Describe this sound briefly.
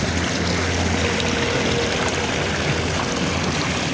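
Outdoor city street ambience.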